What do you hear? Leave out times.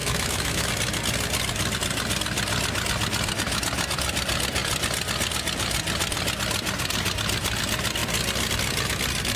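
Early-1960s Chevrolet 327 small-block V8, fed by three two-barrel carburettors, idling steadily and loudly.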